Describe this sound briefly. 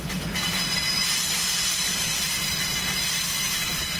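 Passenger cars of a train rolling past at speed, with rumbling wheels, rail joints clacking and a thin high squeal from the wheels. After a sudden cut, the lead F-unit diesel locomotive of the approaching train sounds a long horn blast.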